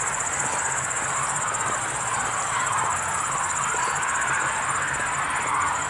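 Crickets chirring steadily, a high-pitched continuous trill, over a faint low background hiss.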